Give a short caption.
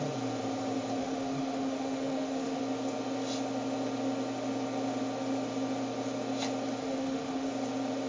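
A loud, steady machine-like hum made of several steady tones, unchanging throughout and covering any quieter sounds.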